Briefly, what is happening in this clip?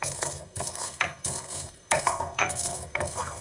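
Pestle pounding and grinding coriander seeds in a heavy stone mortar.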